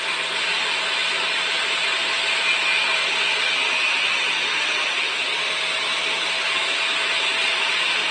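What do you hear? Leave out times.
DeWalt angle grinder running steadily and cutting into a sheep's horn.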